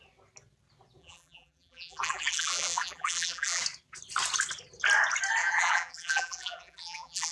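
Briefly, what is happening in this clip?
Water splashing and trickling as a hand scoops water from a plastic tub and pours it over a baby monkey's head, with dripping back into the tub.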